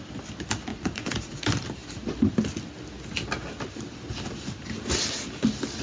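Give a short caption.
Duct tape being torn, peeled and pressed onto a cardboard box, with faint crinkling and scattered clicks of handling.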